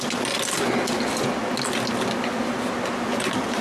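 Light clicks, taps and rustles of notebooks being handled and set down on a tabletop, a cluster of them in the first second and a few more scattered after.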